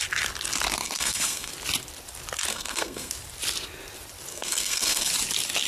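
Rotten log bark being pulled and torn away by hand, with faint crackling and crunching of the decayed wood in three short clusters.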